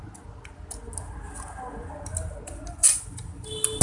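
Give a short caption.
Hand metal snips cutting thin tin sheet.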